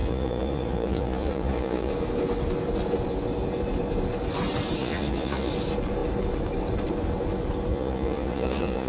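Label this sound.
ATV engine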